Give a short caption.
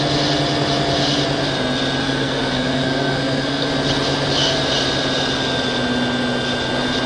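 FPV quadcopter's brushless motors whining steadily in flight.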